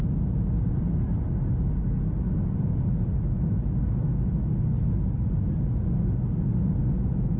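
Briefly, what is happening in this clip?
Cabin noise of a Boeing 737-900ER airliner on final approach to landing. It is a steady, deep rumble of engine and airflow with faint steady engine tones above it, heard from inside the cabin at the window.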